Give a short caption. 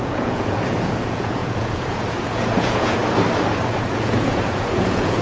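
Small waves washing against a rocky shore, with wind on the microphone and a steady low hum underneath.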